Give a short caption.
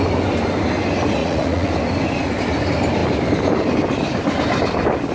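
A double-stack container freight train passing close by. First comes the deep, steady drone of its diesel locomotives, building to a peak.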